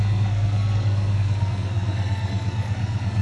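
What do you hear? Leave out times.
Engine of a crane truck running steadily, close by.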